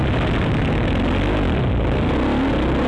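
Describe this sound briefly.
Motocross bike's engine heard on board, revving up and down over and over as the rider works the throttle and gears around the track. It is loud, pinned at the recording's limit throughout.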